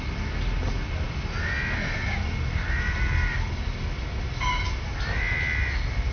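A crow cawing four times, each caw harsh and about a second or less long, the last one near the end, over a low steady rumble.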